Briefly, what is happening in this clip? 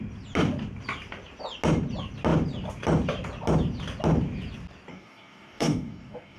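Hand hammer striking a chisel against a rough stone slab, chipping it into shape for a stone lithophone bar.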